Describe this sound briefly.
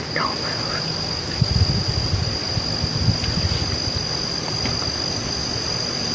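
Insects droning steadily on one high unbroken tone.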